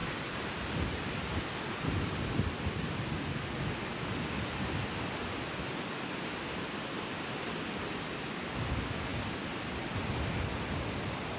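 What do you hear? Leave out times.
Steady hiss of rain and wind outdoors, with irregular low rumbles of gusts buffeting the microphone.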